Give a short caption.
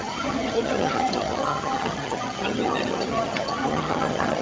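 Meat sizzling on a charcoal-heated mukata grill dome, a steady hiss, under the indistinct chatter of voices at nearby tables.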